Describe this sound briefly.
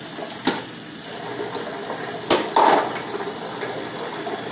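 Kitchen faucet running a thin stream into a sink of soapy water, with light splashing as plastic dishes are handled. A few sharp knocks of the dishes against the sink.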